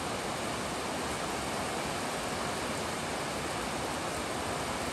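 Heavy rain pouring down, a steady even hiss.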